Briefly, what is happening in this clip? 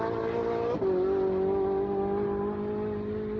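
Ferrari 458 Italia's V8 engine at high revs, accelerating hard with its pitch climbing steadily.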